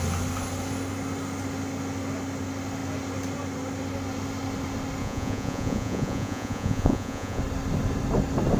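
Komatsu PC200 hydraulic excavator's diesel engine running steadily with a constant low hum, while its bucket dumps soil with a brief clatter at the start and a few knocks later.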